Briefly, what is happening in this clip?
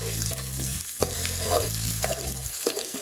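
Diced onion sautéing in hot oil in an aluminium wok, sizzling steadily while a metal spoon stirs and scrapes against the pan. The onion has already turned translucent. A low rumble runs underneath.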